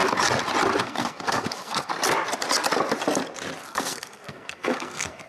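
Crackling and crinkling of a trading card box's packaging being handled and torn open: plastic wrap and cardboard, in quick sharp crackles that thin out near the end.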